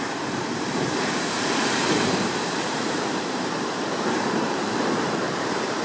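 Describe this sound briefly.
Sea surf washing and surging in the rock chasms below, a steady roar of water that swells louder several times.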